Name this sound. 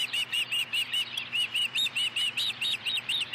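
osprey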